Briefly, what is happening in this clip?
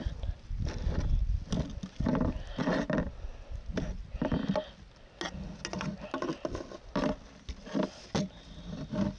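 Handling noise against a plastic bucket: a steady run of irregular knocks, bumps and scrapes at uneven intervals, with a low rumble between them.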